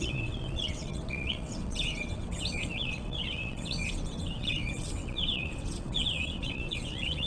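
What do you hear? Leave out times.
Many birds chirping at once in a dense, continuous chorus of short high calls. Under them runs a low rumble.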